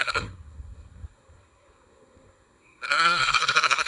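Zwartbles ewe bleating: a short bleat at the start, then a louder, longer, wavering bleat from about three seconds in that lasts just over a second.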